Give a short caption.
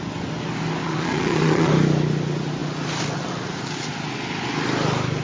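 A motor vehicle engine passing by with a steady hum.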